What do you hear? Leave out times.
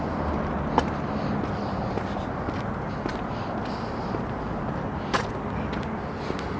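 Steady highway traffic noise.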